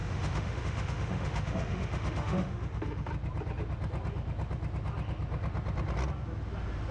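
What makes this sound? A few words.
tractor engine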